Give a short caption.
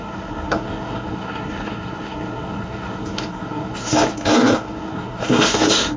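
Jjajangmyeon (black bean sauce noodles) being slurped into the mouth.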